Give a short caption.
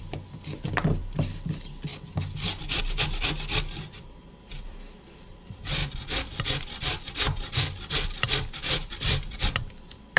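Fresh ginger root grated on a stainless steel box grater standing on a wooden cutting board: quick, rhythmic rasping strokes, broken by a few short pauses.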